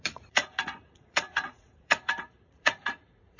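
Hammer striking a steel cold chisel to chip concrete: sharp, ringing metal strikes about every three-quarters of a second, each followed closely by a lighter second knock.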